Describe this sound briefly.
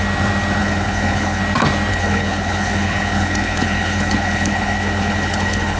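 Computer keyboard typing and single mouse clicks: a few lone clicks early.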